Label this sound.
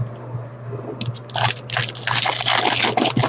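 card pack wrapper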